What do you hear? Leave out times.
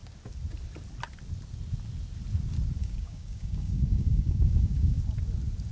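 Wind buffeting the microphone.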